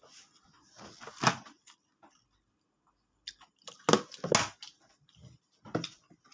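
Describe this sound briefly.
Eating sounds close to the microphone: chewing and mouth smacks in short irregular bursts.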